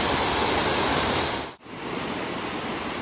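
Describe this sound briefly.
Water cascading down a tall water-wall fountain into a pool: a steady, even rush.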